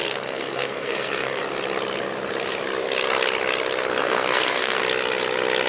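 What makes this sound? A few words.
engine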